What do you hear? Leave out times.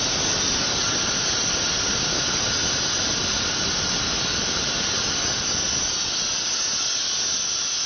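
Compressed air hissing loudly and steadily through the spindle of a Hyundai SPT-V30T CNC mill, held open for a manual tool change.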